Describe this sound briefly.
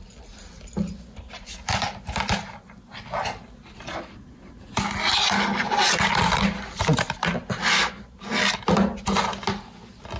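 A plastic DVD case and cardboard slipcover being handled on a table.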